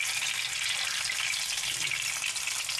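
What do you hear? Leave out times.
A floured Mediterranean horse mackerel sizzling and crackling steadily in hot oil in a nonstick frying pan while it is turned over with a fork and knife.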